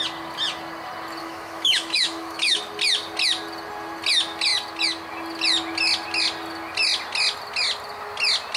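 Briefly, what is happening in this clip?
Rose-ringed parakeets calling.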